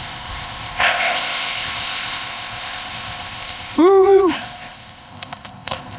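Rubbed pork strips sizzling on a hot grill grate over charcoal; the sizzle gets louder about half a second in as another strip goes down. A short hummed 'mm' from a person about three and a half seconds in, after which the sizzle fades and a few faint clicks follow.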